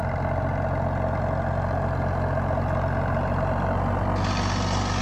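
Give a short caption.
Deutz-Fahr Agrolux 50 4WD tractor's diesel engine running steadily under load while it drives a rotavator through deep, flooded mud.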